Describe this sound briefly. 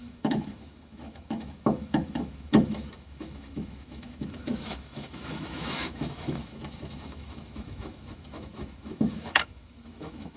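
Scattered light clicks and scrapes of an 8 mm wrench working loose the small bolts around the fuel pump module's flange, metal on metal.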